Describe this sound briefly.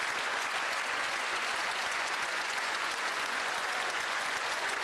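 Large audience applauding steadily, a dense, sustained clatter of many hands clapping.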